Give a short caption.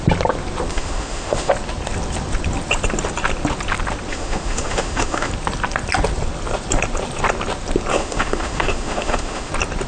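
Close-miked eating sounds: a person chewing and biting mouthfuls of spicy braised kimchi with pork and glass noodles, with irregular wet smacks and sharp clicks.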